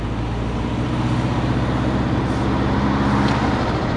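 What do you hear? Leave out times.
Big-turbo Subaru EJ20 flat-four in a Forester running on the road, its engine note swelling in two louder stretches with pitch steps between, over steady road noise.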